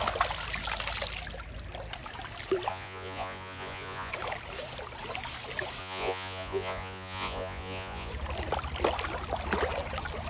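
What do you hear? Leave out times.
Shallow stream water flowing and trickling, with many small splashes.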